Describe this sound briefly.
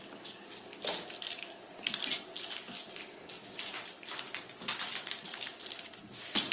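Ragdoll kittens playing with a small toy ball on a string, making irregular light clicks and taps.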